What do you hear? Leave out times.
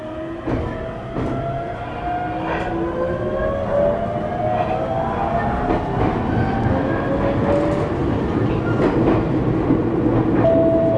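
Toyo GTO-VVVF inverter of an ET127-series electric multiple unit whining as the train accelerates. Several tones climb steadily in pitch over the rumble of the wheels, with scattered clicks from the rails, and the sound grows louder as the train gains speed.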